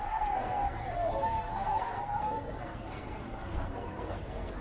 Urban Centre, Binga, Zimbabwe - Women's March to Freedom Square
recordings from the first public celebration of International Women’s Day at Binga’s urban centre convened by the Ministry of Women Affairs Zimbabwe
29 April 2016, 10:36